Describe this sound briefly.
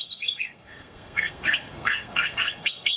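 Young red-whiskered bulbul singing short, rapid, whistled phrases over and over.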